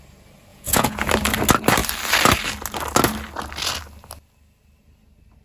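Brittle objects cracking and crunching as they are crushed under a car tyre: a dense, loud run of snaps and crackles lasting about three and a half seconds, which stops abruptly.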